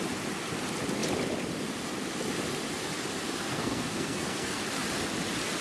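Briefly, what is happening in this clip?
Ocean surf: waves breaking in a continuous wash.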